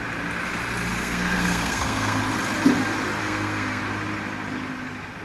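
A motor vehicle's engine running close by, growing a little louder over the first two seconds and fading away near the end, as a vehicle driving past. A single sharp knock sounds about halfway through.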